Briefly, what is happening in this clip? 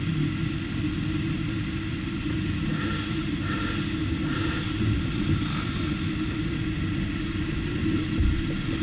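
Several motorcycle engines idling together, a steady low rumble.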